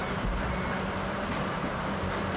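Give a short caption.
Diesel engine of a Tigercat knuckleboom log loader running steadily at a constant pitch as it works its boom, with scattered light ticks and knocks.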